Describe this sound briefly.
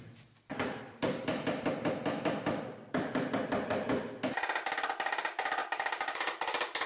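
Makita RT0700C trim router running with a loud, steady whine, its tone shifting and turning to hiss as the bit cuts a groove in pine.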